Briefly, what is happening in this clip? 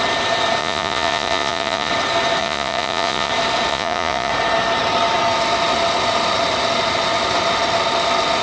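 Csepel RF 50/1250 radial arm drill running with its spindle under power feed. The drill head's motor and gearing give a steady hum with several steady whining tones.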